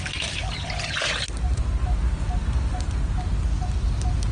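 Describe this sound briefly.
Water splashing as shrimp are rinsed in a bamboo basket.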